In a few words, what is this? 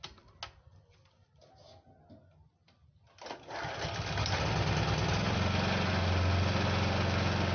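generator engine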